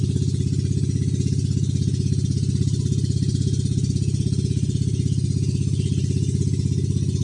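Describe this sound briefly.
A low, steady engine drone at constant speed.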